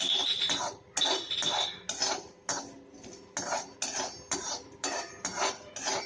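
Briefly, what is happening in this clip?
A spoon scraping and knocking against a metal kadai while stirring whole spices (cinnamon sticks, cloves, star anise) being dry-roasted.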